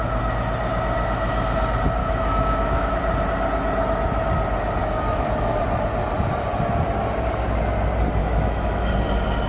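Class 66 diesel-electric locomotive's two-stroke V12 engine running under load as it hauls a container freight train at low speed: a steady whine over a low rumble, with a higher whine joining near the end.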